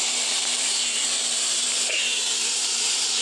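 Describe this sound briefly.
Steady high hiss of insects with a regular, repeating chirping pulse, broken by a few brief sharp clicks.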